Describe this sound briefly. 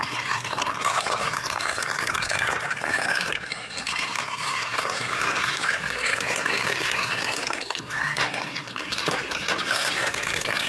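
Thick blended black-grape juice poured in a thin stream into plastic cups, one cup after another; the splashing rises in pitch as each cup fills.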